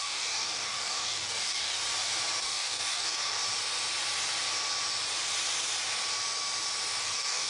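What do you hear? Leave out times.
Vacuum cleaner running steadily, a rushing hiss with a steady high whine, its brush nozzle held against a cat's fur.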